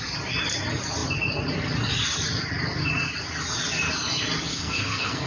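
Insects chirping steadily, with short high chirps repeating about once a second. There is a brief sharp click less than a second in.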